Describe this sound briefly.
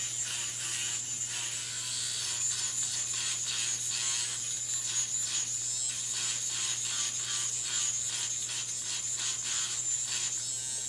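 Finishing Touch Flawless battery-powered facial hair remover running steadily against the face: a small motor's hum with a high steady whine, broken by irregular faint ticks as the head moves over the skin.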